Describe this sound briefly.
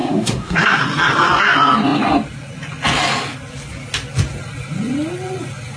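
Cat yowling and hissing at a dog.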